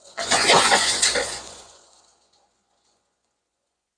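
Sliced onions sizzling in a nonstick skillet, with some scraping and clattering, for about the first two seconds; then the sound cuts off abruptly to silence.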